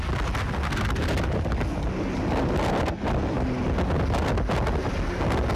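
Loud wind buffeting the microphone as it is held at the window of a car driving fast along a highway, with road noise underneath.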